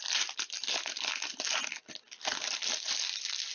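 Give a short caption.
Silver foil wrappers of Topps Chrome trading-card packs being torn open and crumpled by hand: continual crinkling and crackling with a few short pauses.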